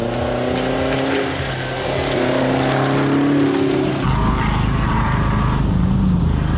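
Off-road rally car's engine revving hard, its pitch climbing and dropping through the gears as it comes closer and louder. About halfway through, the sound cuts abruptly to a heavy, steady low rumble with a fainter engine further off.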